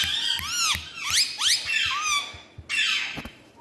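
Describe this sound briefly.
Indian ringneck parakeets calling.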